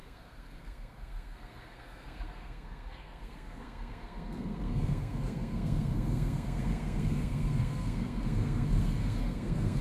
北投區大同里, Taipei City - MRT train sounds
under the track, MRT train sounds
Please turn up the volume a little. Binaural recordings, Sony PCM D100+ Soundman OKM II
Beitou District, Taipei City, Taiwan, 17 April, 21:06